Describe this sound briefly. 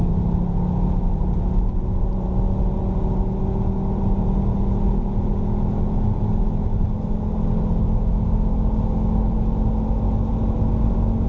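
Fiat Stilo Abarth's 2.4-litre five-cylinder engine pulling under load on track.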